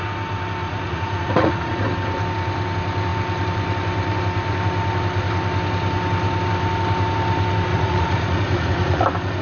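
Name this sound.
circular saw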